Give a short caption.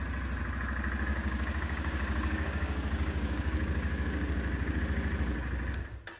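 Yamaha ATV engine started on the electric start and catching at once.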